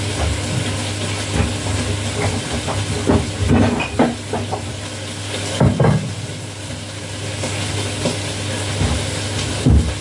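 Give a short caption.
Stir-fry ingredients sizzling steadily in a hot pan, with a few sharp knocks and clinks of utensils and containers now and then.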